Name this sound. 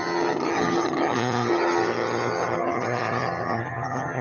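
model plane engine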